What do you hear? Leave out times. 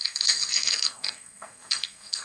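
Soft rustling and small crisp clicks of cardstock paper parts being handled, as fingers fit a paper disc onto a paper gear's square shaft and press its folded tabs.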